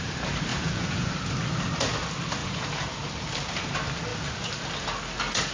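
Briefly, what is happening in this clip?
Steady rain falling.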